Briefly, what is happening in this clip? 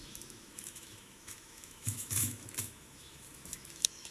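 Handling noise from the acrylic-bead handbag being moved about.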